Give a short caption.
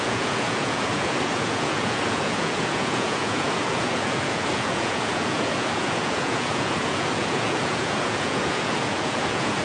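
A small mountain creek rushing over rocks in a steady, even wash of water noise.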